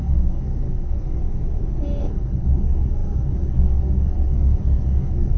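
Steady low rumble of road and engine noise heard inside a moving car's cabin, with one short car horn toot about one and a half seconds in.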